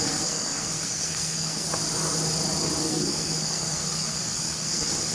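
Insects shrilling in a steady, continuous high-pitched chorus over a low steady hum, with a few faint ticks.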